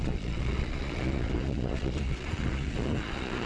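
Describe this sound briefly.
Wind rushing over the microphone of a mountain bike descending a dirt trail, mixed with tyre noise and the clatter of the bike over bumps, with a few brief lulls.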